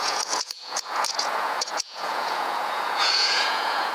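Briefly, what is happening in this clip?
Steady background hiss.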